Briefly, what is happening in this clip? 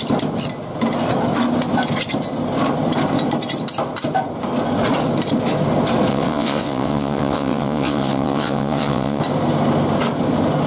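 Metal spatulas chopping and scraping tomato and milk cream on a cold aluminum pan.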